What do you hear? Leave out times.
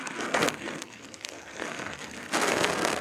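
Clear plastic garment bag crinkling as hands open it, in irregular bursts.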